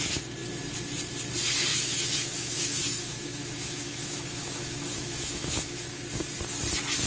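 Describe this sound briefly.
Compressed-air blow gun blowing dust out of an air compressor's cabinet.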